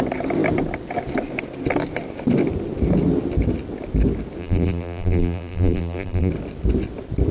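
Footsteps on a hard floor, evenly paced at about two a second, picked up by a camera worn by the walker. Rustling and sharp clicks of handled gear come before the steps settle into their rhythm.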